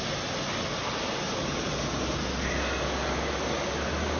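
Subway train running on the far track of an underground station: a steady rumble and hiss of wheels on rail, the low rumble growing heavier about two seconds in.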